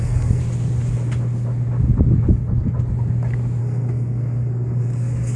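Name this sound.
hum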